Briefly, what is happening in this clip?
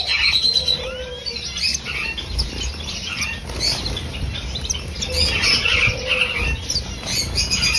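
A cage of star finches chirping with many short, high calls while wings flutter as birds fly between perches. A few short, lower calls come in now and then.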